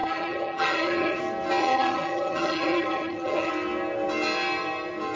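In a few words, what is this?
church bell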